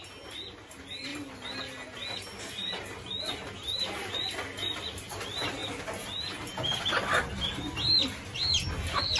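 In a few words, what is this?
chick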